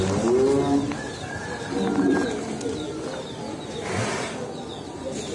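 Doves cooing in low, soft phrases, with faint chirps from small birds.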